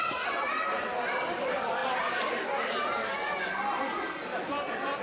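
Many overlapping voices of spectators chattering and calling out in a large hall, some of them high-pitched.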